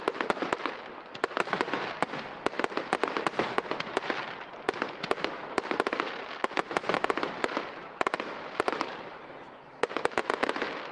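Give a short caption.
Fireworks display.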